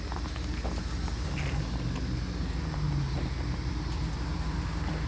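Steady low engine rumble with scattered faint clicks.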